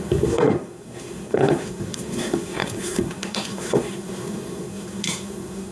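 Canvas skate shoes handled on a wooden tabletop: a few knocks as the shoe bumps the wood, the loudest about a second and one and a half seconds in, with lighter clicks and rubbing in between, over a steady low hum.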